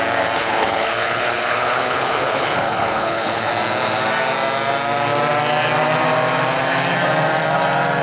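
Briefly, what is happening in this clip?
Several small vintage two-stroke kart engines, 87cc McCulloch and 135cc West Bend, running hard at high revs together, their pitches gliding up and down against one another as the karts accelerate and race past.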